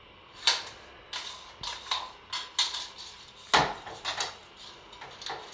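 Clicking and rattling of three wired-together cups and florist's wire being handled, about ten sharp clicks and knocks in irregular succession, with the loudest knock about three and a half seconds in as the cups are set down on the metal tabletop.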